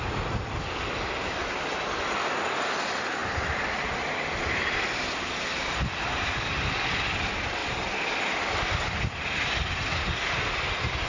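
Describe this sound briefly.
Pratt & Whitney Canada PW150A turboprop engines of a Bombardier DHC8-Q400 running on the ground, a dense steady mix of turbine whine and propeller drone.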